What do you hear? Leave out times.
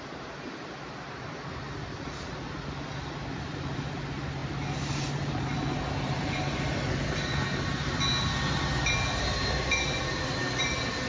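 Train running by on the tracks.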